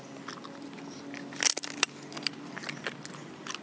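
A dog chewing and mouthing a toy, giving scattered crackly clicks, with two sharper clicks about halfway through. A steady low tone runs underneath.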